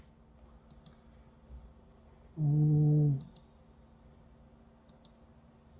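Sparse computer mouse and keyboard clicks, with a single short hummed 'mm' from a man's voice, held on one pitch, about two and a half seconds in.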